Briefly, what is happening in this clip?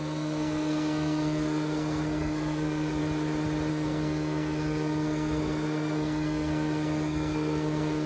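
Felder D951 thickness planer running empty, its cutterhead spinning and feed rollers driven: a steady, even hum that holds one pitch. The machine has just been fully overhauled with new SKF bearings, and the owner calls it in ideal condition.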